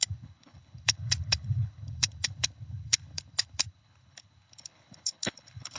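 Metal kitchen tongs clicking, a rapid irregular series of sharp clicks for about four seconds, then a few more near the end.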